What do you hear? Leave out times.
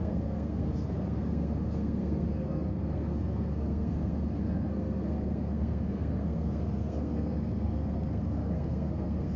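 Steady low rumble of a jet airliner's cabin in cruise: engine and airflow noise heard from a seat by the window.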